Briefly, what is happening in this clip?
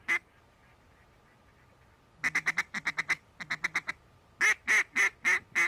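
Hand-blown duck call sounding loud hen-duck quacks to draw in flying ducks. It gives a run of six quacks.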